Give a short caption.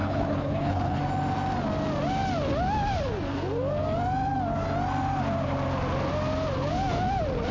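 FPV camera drone's motors whining, their pitch swinging up and down with the throttle, over the BMW E36 328is's M52 straight-six engine and its tyres skidding through a drift.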